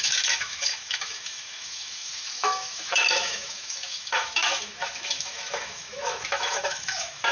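Whole spices such as cinnamon sticks tipped into hot oil in an aluminium pot, sizzling as they fry, and stirred with a metal spatula that scrapes against the pot in several bursts. The loudest scrape comes about two and a half seconds in.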